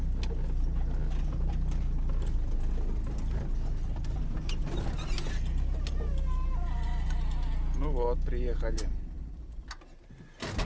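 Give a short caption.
UAZ truck's engine running steadily, heard from inside the cab as it drives along a bumpy forest track.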